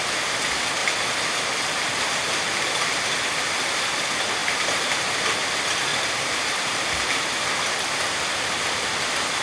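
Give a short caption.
Heavy rain falling, a loud, steady hiss with a few faint scattered ticks of drops.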